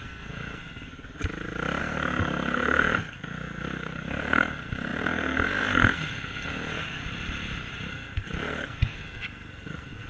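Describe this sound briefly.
Dirt bike engine running under load on a sandy trail ride, revving up and down over and over as the throttle opens and closes, with scattered clattering knocks from the bike going over bumps.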